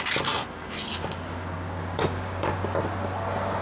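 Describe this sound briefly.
Metal spoon scraping and tapping pounded chili-garlic paste off a stone pestle into a bowl, a series of light clicks and scrapes.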